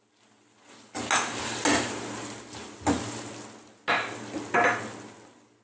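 A slotted metal spoon stirring chopped tomatoes and onions in a metal kadai. It knocks and scrapes against the pan about six times, starting a second in, with a faint sizzle of frying in between.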